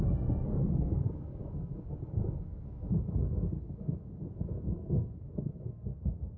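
Deep, thunder-like rumble with scattered crackles, slowly dying away.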